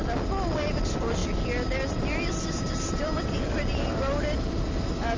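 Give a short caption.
Helicopter cabin noise: a steady drone of rotor and engine with no change in level, with a few faint steady high whines over it and voices here and there.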